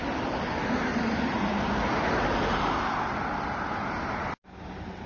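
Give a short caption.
Shanghai Transrapid maglev train passing.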